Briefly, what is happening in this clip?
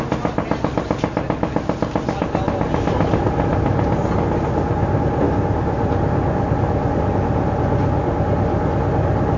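Motor tug Kent's single-screw diesel engine running with a rapid, even exhaust beat.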